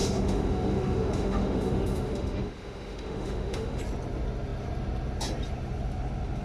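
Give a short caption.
Steady low hum of a vehicle cabin, with a few short clinks of spoons on steel plates.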